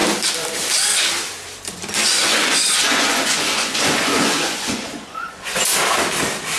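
Workshop tool noise from work on a scooter engine: short bursts of metal clatter, and a longer spell of tool noise about two and a half seconds in.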